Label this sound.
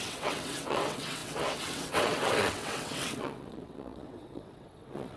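hose spray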